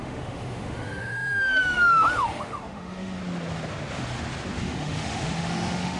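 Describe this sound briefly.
Car driving with steady engine and road noise.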